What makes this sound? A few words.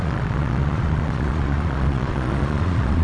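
jet airliner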